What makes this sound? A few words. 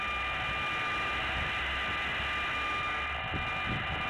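RF meter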